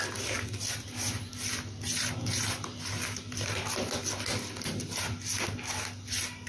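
Silicone spatula stirring and scraping a thin wet gram-flour and egg batter around a plastic bowl, a string of faint, uneven wet strokes several times a second.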